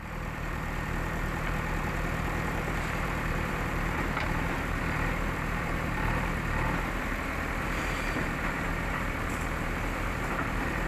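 Komatsu PC130 tracked excavator's diesel engine running steadily as the machine drives up onto a flatbed trailer, with a few faint clicks.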